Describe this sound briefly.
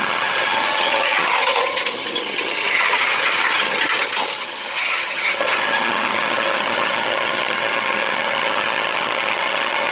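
Electric motor of a screw-cone log splitter running steadily while its spinning threaded steel cone bores into log rounds, which crack and splinter as they split apart. The splitting comes in several loud bouts of cracking over the steady motor hum.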